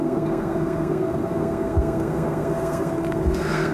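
Steady mechanical hum with several fixed pitches, the building's background machinery droning through the room, with a soft low bump about two seconds in.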